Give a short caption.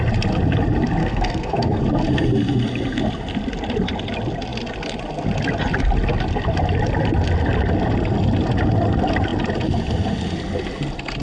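Muffled underwater water noise heard through a diving camera's housing.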